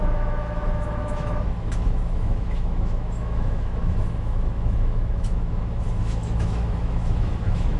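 P865 light rail car running over old track: a steady low electric hum with scattered sharp clicks from the wheels on the rails. Near the start its horn sounds once for about a second and a half as it crosses a road grade crossing.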